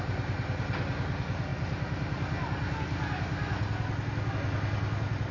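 An engine-driven fire pump running steadily, a low even drone, as it feeds the hose spraying water onto the fire. Faint voices over it.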